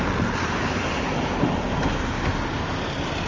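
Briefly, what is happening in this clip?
Airbus A319's CFM56 turbofan engines at takeoff power.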